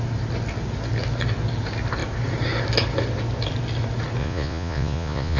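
A person chewing a mouthful of catfish sandwich on soft cauliflower flatbread, with faint, scattered wet mouth clicks over a steady low hum.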